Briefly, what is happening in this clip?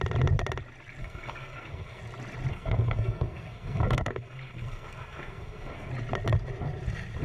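Onboard sound of a coxed four rowing shell under way.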